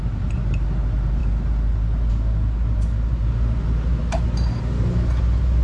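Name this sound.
road traffic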